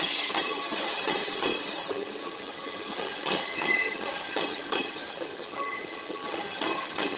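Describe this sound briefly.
Nishitetsu electric train running slowly into a station. Its wheels knock over rail joints in an uneven clack.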